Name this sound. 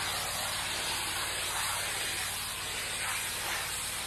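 pressure washer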